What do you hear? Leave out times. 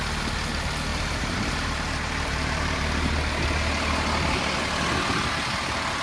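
Diesel engine idling steadily, with a deep even hum.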